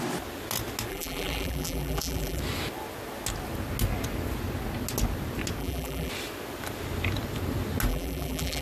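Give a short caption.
LEGO Technic plastic beams and pins clicking as they are handled and pressed together by hand: irregular sharp clicks.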